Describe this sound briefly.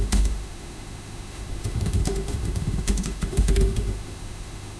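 Computer keyboard typing: three quick runs of keystrokes separated by short pauses.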